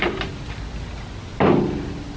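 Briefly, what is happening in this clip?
Wooden boards and a clamp being handled on a bandsaw table while the saw is stopped: a few separate knocks and thumps.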